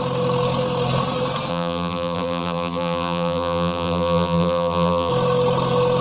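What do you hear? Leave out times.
JCB 3DX backhoe loader's diesel engine running steadily as the backhoe arm digs through brush, with a steady whine over the engine note. A few sharp knocks stand out.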